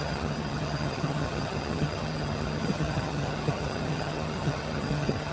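Miller 3-ton central air conditioner's outdoor condensing unit running, its compressor and condenser fan giving a steady hum. Irregular low buffeting on the microphone comes and goes over it.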